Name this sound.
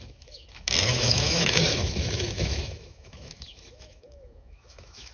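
scraping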